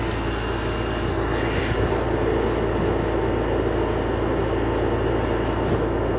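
A steady low mechanical drone with fixed hum tones, broken near the end by a short burst of noise and then a sharp double click.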